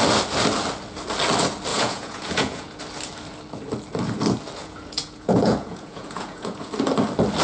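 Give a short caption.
A parcel wrapped in crinkly plastic film and crumpled paper padding is handled and turned over. The wrapping crinkles and rustles, with scattered knocks.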